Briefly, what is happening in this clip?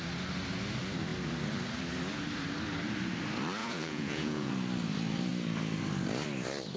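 Several motocross bikes racing past, their engines revving hard with pitch rising and falling as riders open and close the throttle and shift over a jump.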